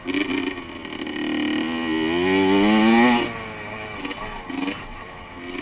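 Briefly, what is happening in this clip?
Honda CR85 two-stroke motocross bike engine revving hard through the gears: its pitch climbs in repeated rising sweeps and drops off each time the throttle is shut or a gear is changed, with wind noise underneath.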